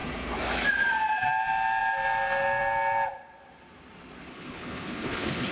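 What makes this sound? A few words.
steam locomotive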